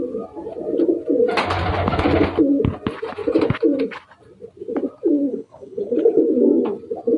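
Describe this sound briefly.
Domestic pigeons cooing over and over, a steady run of low, pulsing coos. Several short, louder rustling bursts break in.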